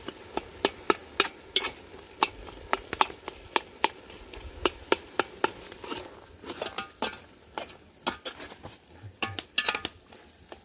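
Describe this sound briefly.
Vegetables being stirred in an aluminium pot, the utensil clicking and scraping against the pot in quick runs, over the sizzle of the vegetables frying in the dry pot.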